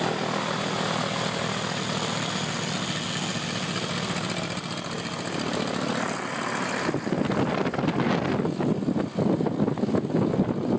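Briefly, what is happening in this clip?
Continental 4A084 air-cooled flat-four engine of a mini-airboat running steadily with its propeller turning; its speed rises a little and settles back.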